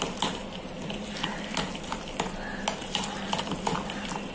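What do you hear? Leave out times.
Steel spoon stirring thick semolina, curd and green-pea batter in a glass bowl, clicking and scraping against the glass many times over a low steady hum.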